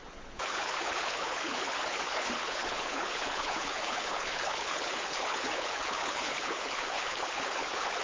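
Shallow mountain stream flowing over stones and pebbles, a steady rush of water that starts suddenly about half a second in.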